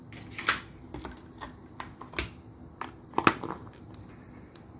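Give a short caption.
Thin clear plastic lids being pressed onto plastic pudding cups.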